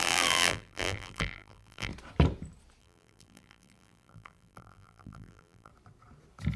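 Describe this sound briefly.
Bosch 12 V cordless drill-driver running in short bursts on wood.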